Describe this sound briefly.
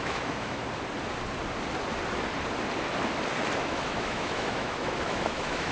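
Waves breaking and washing against a rock jetty, with wind buffeting the microphone.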